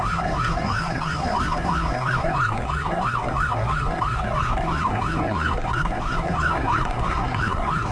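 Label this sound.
police siren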